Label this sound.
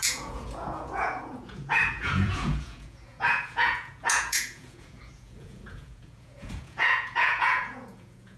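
dog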